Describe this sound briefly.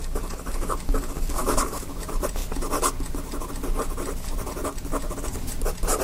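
Fine steel nib of a Jinhao x159 fountain pen scratching across notebook paper in quick cursive writing, a run of short irregular pen strokes.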